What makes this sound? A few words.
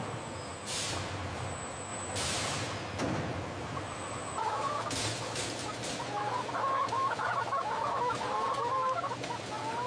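chicken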